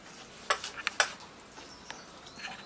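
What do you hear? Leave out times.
Small eggplants being sliced on a boti's fixed curved blade, the pieces dropped into a plastic tub of water: irregular sharp clicks and taps of cutting and handling. Faint bird chirps a few times in the background.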